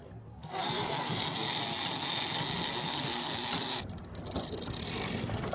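Big-game conventional reel's drag paying out line with a loud high-pitched buzz, starting about half a second in and cutting off suddenly about three seconds later, over the low running of the boat's engine.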